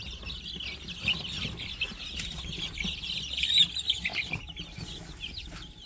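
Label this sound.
chicks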